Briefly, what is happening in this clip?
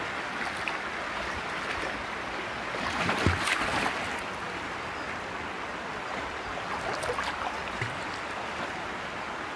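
River water flowing steadily.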